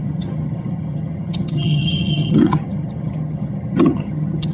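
A handful of computer keyboard and mouse clicks, some in quick pairs, as a command is copied, pasted into a terminal and run, over a steady low electrical hum.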